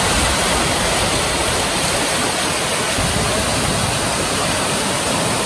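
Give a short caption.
Ocean surf breaking, a steady rush of waves.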